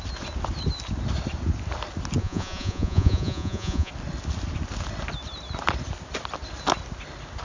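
Footsteps through a grassy meadow over a low rumble on the microphone, while a small bird repeats a short high chirp several times.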